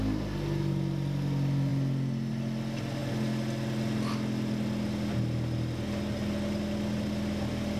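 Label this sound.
car engine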